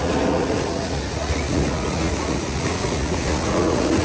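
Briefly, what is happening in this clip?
Steady churning and low rumble of a passing paddlewheel riverboat, with water noise and faint voices mixed in.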